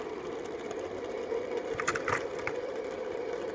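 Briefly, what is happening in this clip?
Fidget spinners whirring steadily on their ball bearings while they spin on a tabletop.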